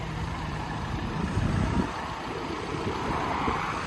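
A vehicle engine running steadily with a low rumble, a faint steady hum in the first second or so and a swell of noise near the end.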